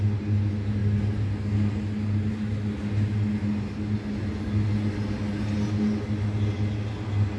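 Freight train rolling past, its wagons rumbling over a steady, slightly pulsing low drone.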